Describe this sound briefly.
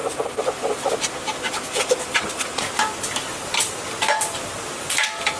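A faint steady hiss.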